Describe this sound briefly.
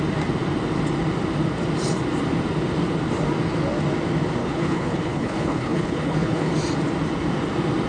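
Steady low drone inside the cabin of an Airbus A319-112 taxiing with its CFM56 engines at idle, with a few faint light ticks.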